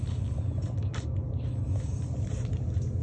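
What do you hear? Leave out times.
Week-old French bulldog puppies nursing: wet suckling and smacking clicks at irregular intervals over a steady low hum.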